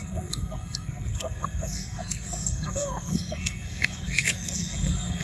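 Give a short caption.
A macaque chewing and biting into a mango: small irregular clicks and smacks of its mouth on the fruit, over a faint low rumble.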